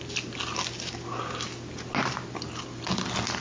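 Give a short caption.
A man eating close to the microphone: biting and chewing pizza and salad, with many short, irregular crunches and wet mouth clicks.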